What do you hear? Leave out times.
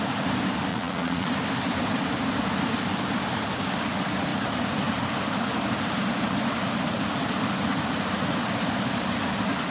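Water rushing steadily over the weirs of a stepped concrete fish ladder, an even, unbroken noise of cascading white water.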